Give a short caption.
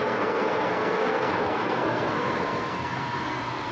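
Sidney Model 16 engine lathe running under power, a steady mechanical whir from its herringbone-geared headstock.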